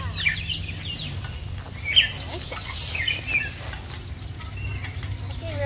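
Songbirds chirping in short, scattered calls over a steady low background hum, one chirp about two seconds in standing out as the loudest.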